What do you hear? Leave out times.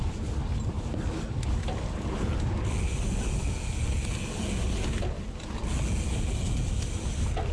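Hope Pro 4 rear hub freewheeling with its loud ratcheting buzz in stretches as a mountain bike rolls down singletrack, the buzz stopping each time the rider pedals. Underneath runs a steady rumble of tyres and wind on the microphone.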